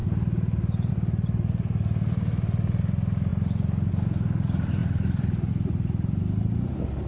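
Motorcycle engine running steadily at low road speed with a fast, even beat. About six and a half seconds in its note changes and the level drops a little.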